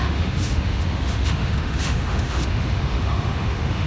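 Steady low outdoor rumble, with a few faint, brief voice-like sounds over it.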